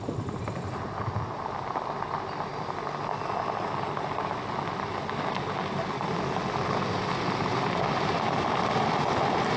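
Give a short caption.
VW Passat Alltrack's tyres crunching slowly over gravel, with many small pops and clicks of stones, growing louder as the car comes near and passes.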